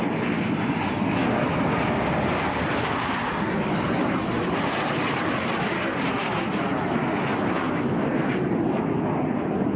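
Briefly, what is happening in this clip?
Loud, steady jet noise from the twin turbofan engines of an F/A-18 Hornet flying low past.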